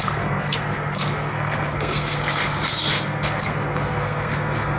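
Fingers squishing and mixing rice with broccoli-and-potato curry in a ceramic bowl, with soft, irregular eating sounds, over a steady low hum.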